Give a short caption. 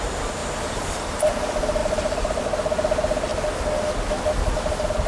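Honeybees buzzing.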